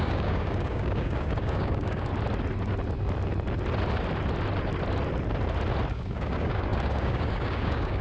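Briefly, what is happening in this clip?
Steady rush of wind on the microphone of a sport motorcycle moving at road speed, with engine and road noise underneath.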